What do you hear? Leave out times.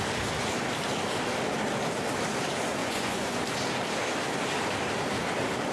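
Heavy rain falling steadily on a corrugated metal roof and pouring off its edge in a dense, unbroken rush.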